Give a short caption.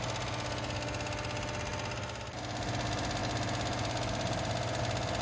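2016 Chevy Tahoe's 5.3-liter V8 running above idle with a nasty, fast valve-train tick that keeps time with engine speed.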